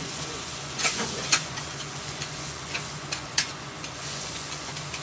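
Metal spatula clicking and scraping on a flat steel griddle while offal sizzles on it: scattered sharp clicks over a steady frying hiss and a low hum.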